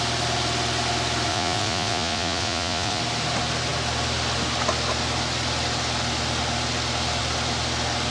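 Electric motor driving an 18-inch air-conditioner fan blade at speed: a steady rush of moving air over a low motor hum and a faint steady whine. There is a small click just after the start.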